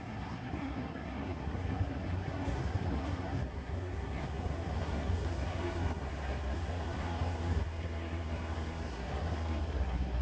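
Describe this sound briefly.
MBTA commuter rail train passing below, its coaches' steel wheels rolling steadily over the track.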